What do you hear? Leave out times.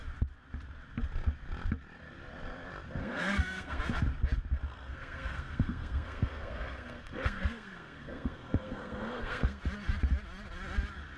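Off-road motorcycle engine revving up and down repeatedly as it is ridden hard over a rough dirt track, recorded on board the bike, with a running clatter of knocks from the rough ground.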